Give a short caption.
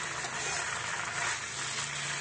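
Steady hiss of pasta cooking in a steel kadai on a gas stove while a spatula stirs it.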